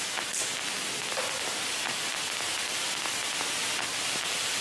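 Two sharp hand smacks about half a second apart near the start, the end of an evenly spaced run of blows. A hand striking the face is the likeliest source. After them come only faint scattered ticks over a steady hiss.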